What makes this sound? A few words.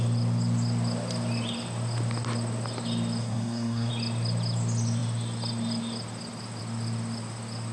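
cricket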